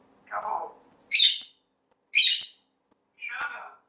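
African grey parrot giving four short calls about a second apart. The two in the middle are loud and high-pitched, the first lower, the last mid-pitched.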